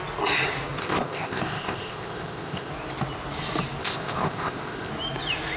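Honey bees buzzing steadily around an opened top-bar hive, with a few sharp knocks as the wooden top bars are shifted and pried apart, the loudest about a second in.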